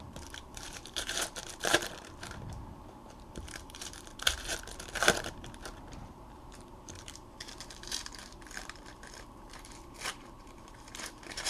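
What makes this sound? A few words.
plastic wrapper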